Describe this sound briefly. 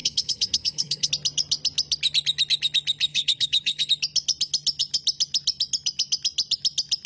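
A Fischer's lovebird sings a long, rapid chattering trill (ngekek) of the 'konslet' type.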